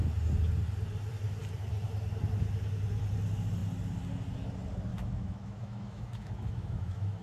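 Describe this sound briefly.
Carburetted V8 of a Plymouth 'Cuda idling with a steady deep rumble.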